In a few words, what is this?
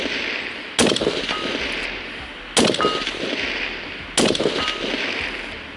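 rifle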